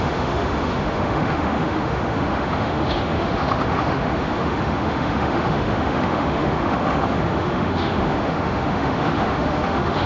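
Steady outdoor background noise, a low rumble and hiss, with a few faint short high chirps scattered through it.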